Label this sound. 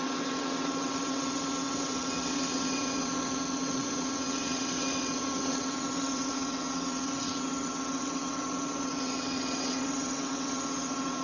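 laser machine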